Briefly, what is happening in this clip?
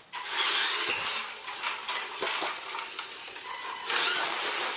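Stock 540 brushed electric motor and gearbox of a Tamiya TL-01 radio-controlled truck whining in repeated throttle bursts, the pitch rising and falling as the truck speeds up and slows. It is on a test run after a rebuild with new bearings.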